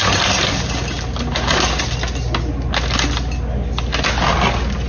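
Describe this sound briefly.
Chocolate chips poured from a plastic bag into a bowl on a kitchen scale.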